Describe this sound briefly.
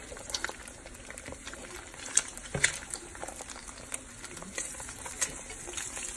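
Eggs frying in hot oil in a nonstick pan.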